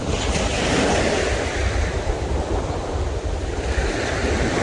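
Sea waves washing onto a pebble shore, swelling twice, with wind rumbling on the microphone.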